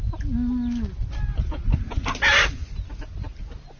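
Chickens clucking, with one longer held call about half a second in and a harsh squawk about two and a half seconds in, over a low rumble.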